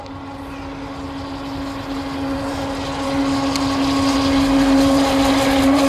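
Homemade radio-controlled boat's motor running with a steady whine, growing gradually louder.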